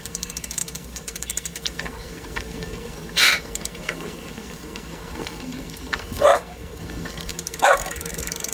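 A dog barking four times, each a short single bark a second or two apart, the last three louder than the first, over a low steady rumble.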